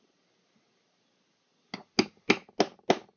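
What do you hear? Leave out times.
Small hammer striking a metal leather hole punch to knock a hole through leather.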